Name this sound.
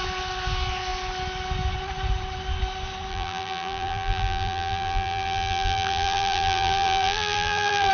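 RC boat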